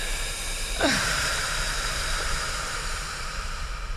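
A person letting out a long exhale after holding a deep breath: a breathy hiss with a short falling sigh about a second in, trailing off toward the end.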